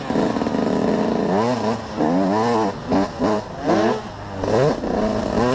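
Motocross bike engine revving up and down several times as the rider opens and shuts the throttle while riding, heard close from the rider's own bike.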